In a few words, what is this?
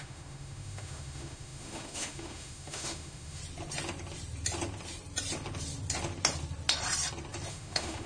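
spoon in pan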